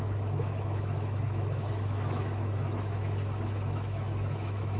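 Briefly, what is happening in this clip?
Maytag Heritage top-load washer agitating a load of towels.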